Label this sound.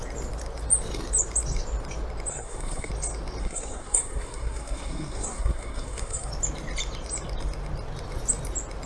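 songbird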